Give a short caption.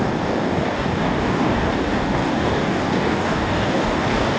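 Wind rushing over a hood-mounted camera at speed with the 2009 Chevrolet Cobalt SS's turbocharged four-cylinder running under it.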